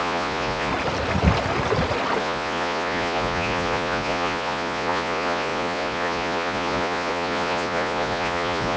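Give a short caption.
Small, shallow creek flowing steadily over stones, an even babbling rush of water.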